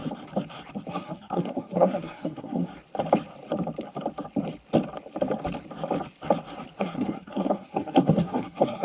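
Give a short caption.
Water splashing and slapping against the hull of a plastic sit-on-top kayak as it moves across choppy water.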